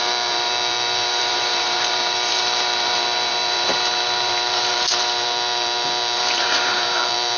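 Steady electrical hum with faint handling ticks and one sharp click about five seconds in, from an electrolytic capacitor's leads being pushed through a circuit board and bent over.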